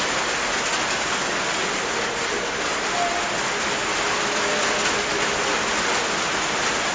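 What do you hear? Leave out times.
Fairly heavy rain falling steadily, an even hiss with no break.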